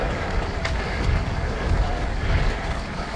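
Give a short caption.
Wind rumbling on the microphone of a camera riding along on a road bike, a steady low buffeting with a few faint clicks.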